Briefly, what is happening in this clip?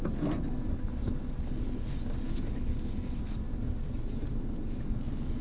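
Fishing boat's motor running steadily, a constant low hum.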